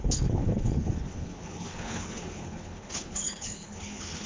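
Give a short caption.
Metal tools and parts clinking and knocking as a scooter's front wheel and axle are refitted, with scattered sharp clicks over low rumbling handling noise and a low steady hum.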